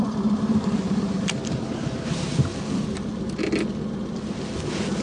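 Small outboard kicker motor running steadily at trolling speed with an even low hum. A single sharp click sounds about one and a half seconds in.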